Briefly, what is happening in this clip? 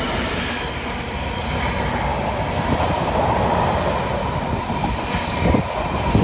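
Class 66 diesel freight locomotive and a long rake of loaded box wagons passing close at speed: engine noise.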